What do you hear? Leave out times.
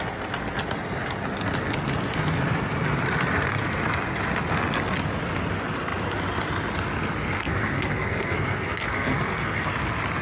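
Model train running on its track: a steady whir from the locomotive's motor and wheels.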